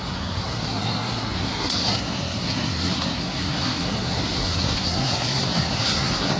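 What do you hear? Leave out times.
1986 Jeep Grand Wagoneer's AMC 360 V8 with a two-barrel carburettor, running steadily as the wagon drives slowly up a dirt track, getting gradually louder as it approaches.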